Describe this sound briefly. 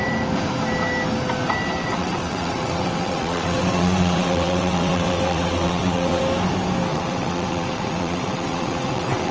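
Komatsu PC210LC excavator running with a steady whine as it tracks along a lowboy trailer deck.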